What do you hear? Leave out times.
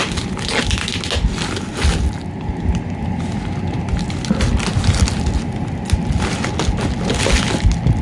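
Crinkling, rustling and tearing of a plastic mailing envelope and its wrapping being handled, pulled open and cut with scissors, in an irregular run of crackles.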